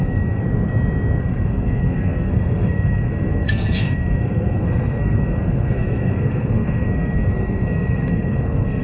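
A steady low rumble with a faint thin high whine over it. A spoon scrapes against a cast-iron skillet once, briefly, about three seconds in, while clam filling is scooped onto bread.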